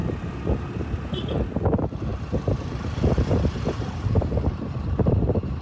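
A motorbike on the move, with its running and road noise under heavy, uneven wind buffeting on the microphone.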